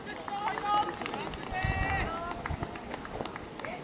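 Trackside spectators shouting encouragement at runners in a middle-distance race, with a few long held calls about a second in and again around two seconds in, over the quick patter of running footsteps on the track.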